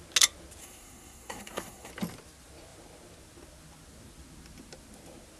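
A few light metallic clicks and taps from the throttle body as its throttle stop screw is turned with a screwdriver, half a turn at a time, while the throttle plate is set to just touch its bore. The clicks come in the first couple of seconds, the sharpest about half a second in and just after two seconds, then only faint ticks remain.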